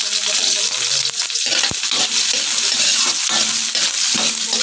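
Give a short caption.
Chicken frying in hot oil in a pan: a steady loud sizzle thick with crackling spatter pops.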